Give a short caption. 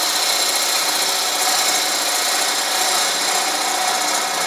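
A half-inch gouge cutting a spinning Oregon madrone yoyo half on a Record Power Herald wood lathe.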